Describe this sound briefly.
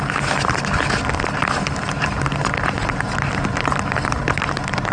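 Light rain pattering: a dense, irregular crackle of small ticks.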